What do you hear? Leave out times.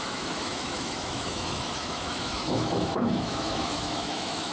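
Steam locomotive letting off steam: a steady, loud hiss with no break.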